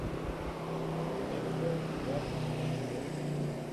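Street traffic: the engines of passing vehicles, a steady hum whose pitch shifts slowly up and down.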